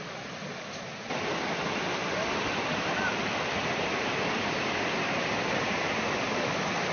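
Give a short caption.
Fast, shallow water rushing over rocks in a rocky hill stream.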